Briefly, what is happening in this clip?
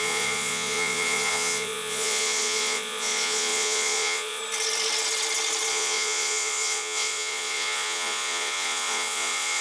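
Wood lathe running with a gouge cutting into a spinning spalted hickory blank: a steady motor whine under the rasping of the cut, which drops out briefly a few times as the tool eases off.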